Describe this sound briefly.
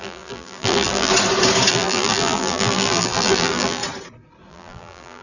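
A small motor whirring with a rushing hiss, in two runs.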